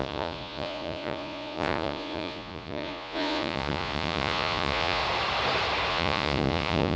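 Train locomotive horn: one long blast about half a second in, then two short blasts around the middle. Under it the moving train rumbles, with a few wheel clacks over rail joints early on, and steady wind and running noise follow.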